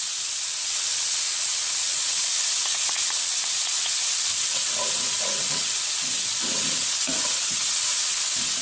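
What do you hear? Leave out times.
Diced onion, celery and bell pepper sizzling in hot oil and fat in a cast iron skillet, a steady hiss.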